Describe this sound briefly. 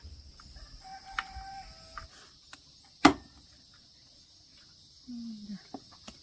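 Heavy cleaver chopping cooked chicken on a thick wooden chopping block.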